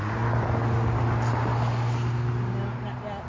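A motor vehicle's engine running steadily nearby, a low even hum.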